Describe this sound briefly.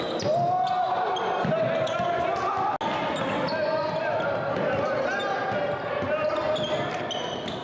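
Basketball game sounds echoing in a large gym: a ball bouncing on the hardwood court amid continuous crowd voices and shouting from the stands.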